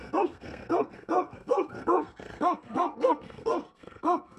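Bakerwal dog barking over and over in a steady run, about two to three barks a second.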